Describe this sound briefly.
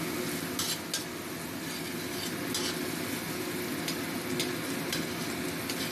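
Metal spatula stirring and scraping diced carrots, shallots and garlic around a stainless steel wok, with irregular sharp clicks as it strikes the pan, over a steady sizzle of the vegetables frying in hot oil.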